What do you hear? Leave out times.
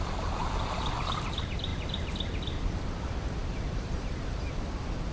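Open-water outdoor ambience: a steady low rumble of wind.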